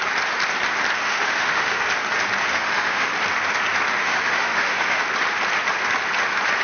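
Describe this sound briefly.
Large audience applauding, breaking out suddenly and holding steady.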